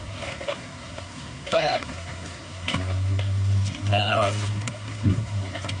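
A kitten about ten days old mewing twice, short high cries that rise and then fall in pitch, with a few faint clicks between them.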